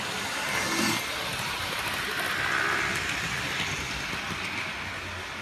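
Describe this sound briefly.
Model electric trains running on the track, a whirring, rattling run of motor and wheels that grows louder and fades as trains pass close by, several times over.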